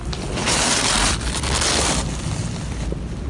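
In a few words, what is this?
cat toy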